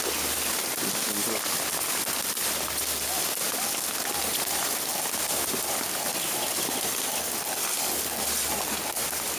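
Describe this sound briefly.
Crackling rustle and snapping of leafy stems as a silverback Grauer's gorilla feeds in dense undergrowth.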